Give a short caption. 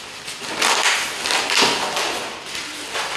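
Inflated latex modelling balloon (260 size) being bent and twisted in the hands, its latex rubbing against the fingers and itself in several short bursts.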